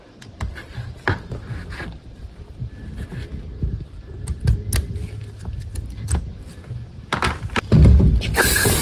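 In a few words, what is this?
aerosol spray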